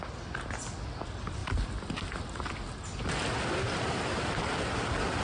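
Footsteps on a dirt trail, a few soft, irregular steps. About three seconds in, the steady rush of a shallow stream running over rock takes over.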